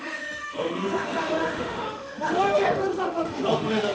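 Several people's voices talking over one another, with no single clear speaker.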